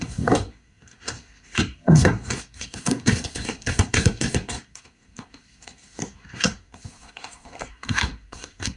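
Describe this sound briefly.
Oracle cards being handled and laid down one after another: a run of irregular taps, flicks and card-on-card slides.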